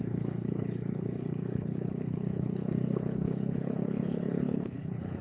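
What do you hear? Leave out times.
Keeway Cafe Racer 152's single-cylinder engine heard through an Akrapovic full exhaust system with the dB killer fitted, on the move. The pitch climbs as the bike accelerates and drops sharply at each gear change, several times over, with steadier cruising in between.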